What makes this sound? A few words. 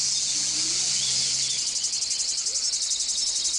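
insects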